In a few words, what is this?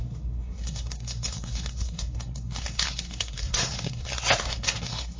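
card pack wrapper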